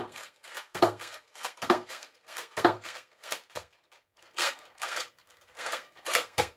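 Nerf Elite Disruptor blaster being primed and fired over and over: sharp plastic clacks of the slide and plunger, about one a second, some with a short thump. The darts have run out, so the blaster is dry-firing.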